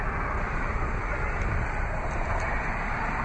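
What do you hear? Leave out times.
Steady low background noise with no distinct events, the kind of outdoor sound picked up by a handheld microphone beside a parked car.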